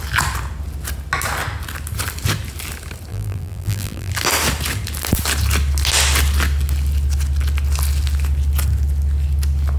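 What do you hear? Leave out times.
Crackling, crinkling rustle of polystyrene foam beads in thin plastic cups as they are squeezed and handled over slime, with sharp plastic clicks and taps.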